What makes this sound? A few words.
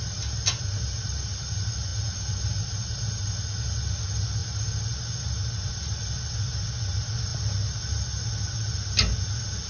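gas burner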